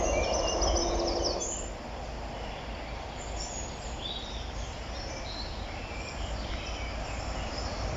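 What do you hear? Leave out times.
Outdoor background noise with small birds chirping now and then.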